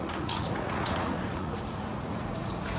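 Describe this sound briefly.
Light workshop handling noise: about half a dozen sharp clicks and small knocks of tools and fittings being moved around the engine between compression-gauge readings, over a steady low hum.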